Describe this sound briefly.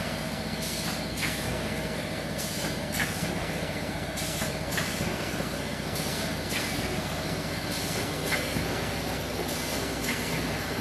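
Automatic snack pouch packing machine running.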